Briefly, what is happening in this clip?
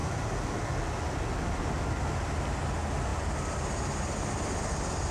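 Diesel locomotives of a CSX freight train approaching and passing.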